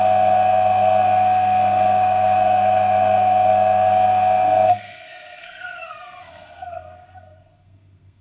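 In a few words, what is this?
coffee grinder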